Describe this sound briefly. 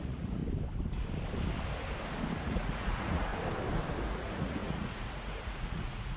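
Wind buffeting the microphone in gusts over the wash of small waves breaking on the shore.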